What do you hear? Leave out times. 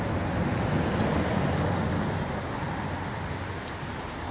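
Street traffic noise.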